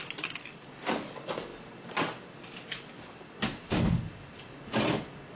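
A door being opened and handled: a small rattle of latch clicks, then a few scattered knocks and one heavy thud about three and a half seconds in.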